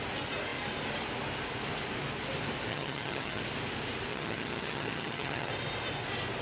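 Fish-processing machinery and its plastic conveyor belts running, a steady, even mechanical noise.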